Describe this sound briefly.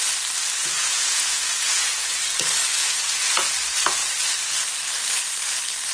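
Sliced mushrooms and ground meat sizzling steadily in a hot frying pan as they are stirred with a wooden spatula, with a few sharp knocks of the spatula against the pan.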